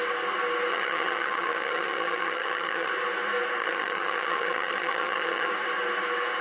West Loop, Chicago, IL, USA - sign in union park
Two contact mics connected to sign in union park
8 November